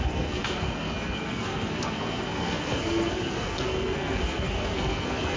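Busy city street ambience: a steady rumble of traffic with the indistinct voices of passers-by.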